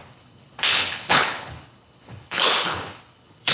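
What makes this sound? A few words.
tack strip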